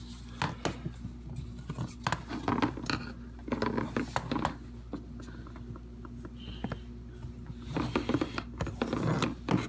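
Scattered sharp clicks, knocks and scrapes of hands and a handheld flashlight working in the tight space under a dishwasher, over a steady low hum.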